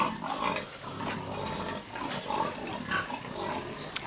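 Pigs grunting, in short scattered calls, with a steady high hiss underneath.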